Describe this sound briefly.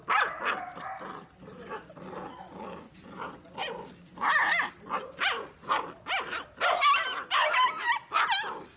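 A pen full of young dapple dachshunds barking and yelping, many short high calls overlapping.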